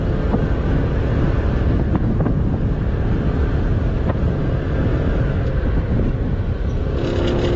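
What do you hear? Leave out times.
A scooter riding along a street at a steady speed: a constant rumble of wind and road noise.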